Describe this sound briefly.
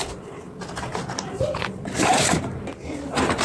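Clear plastic packaging tray crackling and rustling as a handheld infrared thermometer is set into it and packed into its cardboard box.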